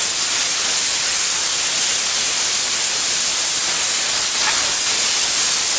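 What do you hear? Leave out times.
Hand scrubbing and rubbing on a metal motorcycle swingarm, with scattered scrapes and small knocks.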